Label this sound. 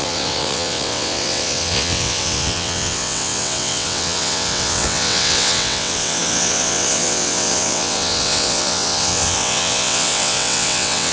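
jet aircraft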